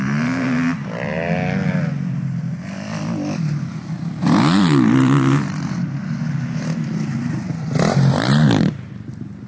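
Four-stroke single-cylinder motocross bikes revving, the engine pitch climbing and falling as the throttle opens and shuts. It is loudest twice, about four seconds in and again about eight seconds in, as a bike comes close. The engines then fade and short scrapes and clatters sound close to the microphone.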